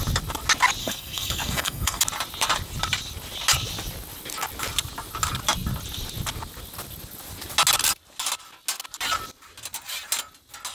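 Metal windmill tower parts being handled and bolted together: scattered sharp clinks and taps of a bolt, washers and turnbuckle being fitted through a steel leg bracket, with a louder cluster of clanks about seven and a half seconds in. After that only a few faint clicks remain.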